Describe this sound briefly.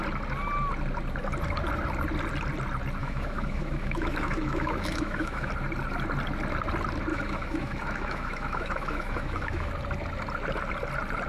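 Underwater water noise: lake water rushing and gurgling past an underwater camera, with a steady low hum underneath.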